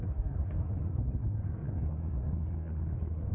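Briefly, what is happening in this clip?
Vehicle engine running at road speed with wind and road noise, a steady low rumble; in the later part the engine's pitch rises and falls several times.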